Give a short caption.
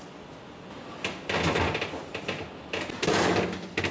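Clear plastic refrigerator door bins being lifted out and handled: a few light knocks.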